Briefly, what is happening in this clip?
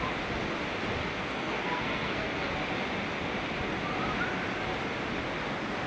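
Steady wind rushing over the microphone of a bicycle riding downhill at speed.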